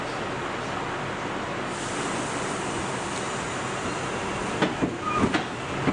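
Bombardier R62A subway car of a 3 train, a steady rumble and hiss of the running train, with a cluster of sharp clacks from the wheels over rail joints in the last couple of seconds.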